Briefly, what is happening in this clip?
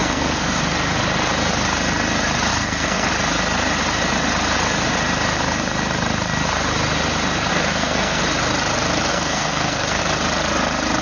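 Airbus H145 helicopter running on the ground.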